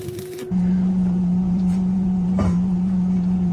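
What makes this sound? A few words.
stick welder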